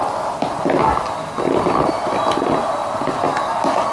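Spoon clicking and scraping against a plastic tub while creamy fruit salad is stirred, in irregular light knocks.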